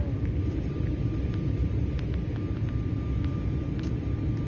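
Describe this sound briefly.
Steady cabin noise inside an Embraer E-170 airliner on descent: a low rumble of airflow and its two turbofan engines, with a faint steady high whine over it.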